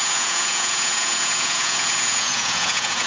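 Hammer drill with a half-inch masonry bit boring into a concrete wall, the bit about half an inch in and just starting to bite. It runs steadily with a high whine that drops a little after halfway, then lets off and stops near the end.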